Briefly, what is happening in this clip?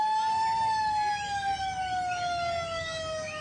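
A siren wailing.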